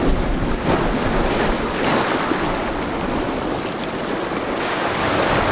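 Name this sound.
ocean waves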